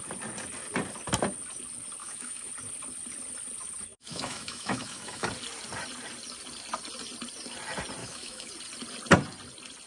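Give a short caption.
Irregular knocks, taps and rustles of hands handling plastic flower pots, potting soil and plants, with pots set down on a bamboo rail, over a steady faint outdoor hiss.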